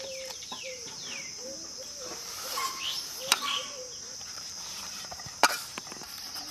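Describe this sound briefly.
Flour and oil being mixed and kneaded into puri dough by hand in an aluminium bowl.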